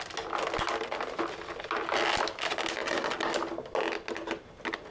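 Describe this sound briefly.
Clear plastic blister packaging crinkling and crackling in irregular bursts, with many sharp clicks, as it is handled and the plastic straps holding the action figure inside are cut.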